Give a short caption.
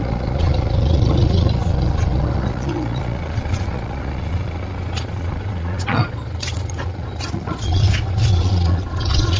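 Mahindra Yuvo tractor's diesel engine running while hauling a tipping trailer.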